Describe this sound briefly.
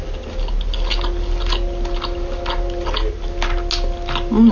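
A person biting into and chewing a tuna-stuffed squid, with many short, wet mouth clicks.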